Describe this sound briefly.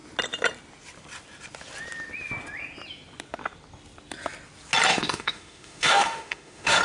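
Ceramic tiles being struck and smashed, a series of sharp clinking, cracking impacts as the tiles break apart. A few light knocks come early.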